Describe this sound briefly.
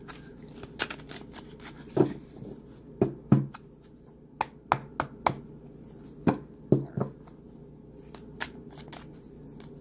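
A deck of tarot cards being shuffled by hand: a string of soft, irregular card clicks and slides.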